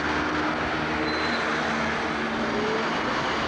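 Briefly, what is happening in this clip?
Electric trams passing close by amid street traffic. The rumble of wheels on track swells and fades several times as trams go past, with a few abrupt changes where the shot cuts.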